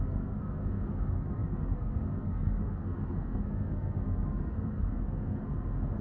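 Steady low mechanical drone with a faint thin whine over it, typical of ship's deck machinery. Right at the end a squeal starts, rising sharply in pitch, as the lifeboat's davit winch begins to pay out the falls to lower the boat.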